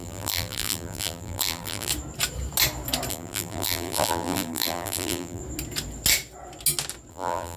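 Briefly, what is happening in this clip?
Long-handled lever pop rivet plier being pumped to pull a rivet.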